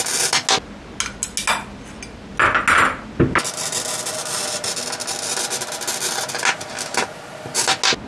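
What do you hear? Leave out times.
Green sheet glass being snapped into strips along score lines with glass-breaking pliers: a dozen or so sharp cracks and clinks, with scratchy scraping of glass and tool in between.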